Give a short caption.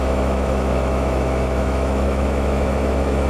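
Triumph Explorer motorcycle's three-cylinder engine running under way, with road and wind noise.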